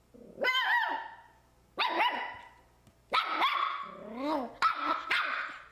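Miniature schnauzer puppy complaining with a string of about five drawn-out, whiny barks, roughly one a second, one of them lower in pitch about four seconds in.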